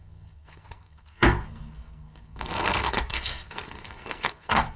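Tarot cards being handled and shuffled, a crinkly rustle through the middle, with a sharp knock about one and a half seconds in and another near the end.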